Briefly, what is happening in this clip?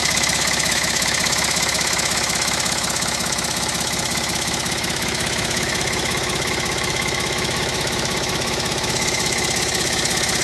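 Ford 4610 tractor's three-cylinder diesel engine idling steadily, heard close to the engine bay.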